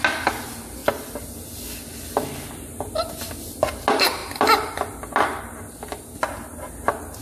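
Irregular light taps and clicks of a small plastic toy doll being moved by hand across a dollhouse floor, the loudest knocks about three and a half to four and a half seconds in.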